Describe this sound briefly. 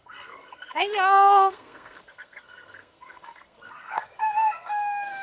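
A mixed flock of farmyard poultry calling: many short clucks and peeps.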